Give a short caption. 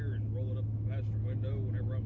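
Steady low drone of a semi truck's engine and road noise heard from inside the cab, with a man talking over it.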